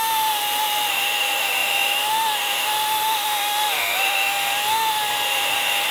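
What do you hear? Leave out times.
Milwaukee M18 Fuel top handle battery chainsaw cutting through an oak log.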